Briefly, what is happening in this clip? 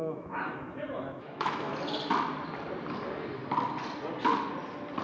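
A frontón ball striking the front wall and floor of the court in a rally: a string of sharp knocks at uneven spacing, with people talking in the background.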